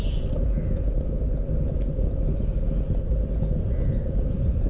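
Steady low rumble of wind and road noise while riding a bicycle.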